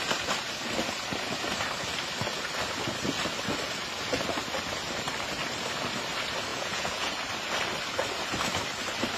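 Steady rain falling, a dense even patter with many small drop taps.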